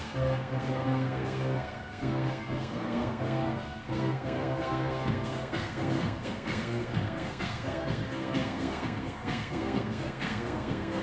大仁街, Tamsui District, New Taipei City - Traditional festival
Traditional festival parade, Firecrackers, Fireworks sound
Zoom H2n MS+XY
Tamsui District, New Taipei City, Taiwan, 22 May 2015